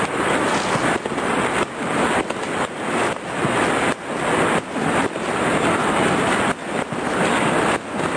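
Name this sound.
firecrackers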